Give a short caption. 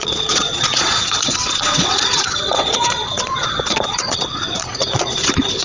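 Wrapping paper rustling and crinkling as hands fold and tuck it, with many small scattered clicks and crackles. A faint high-pitched tone pulses on and off in the background.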